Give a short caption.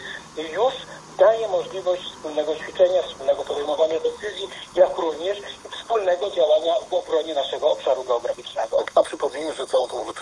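Speech from a small television's speaker, thin and tinny, one voice talking on without a break.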